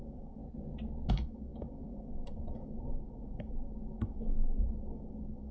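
A few scattered clicks from a computer keyboard and mouse, the loudest about a second in, over low steady background noise.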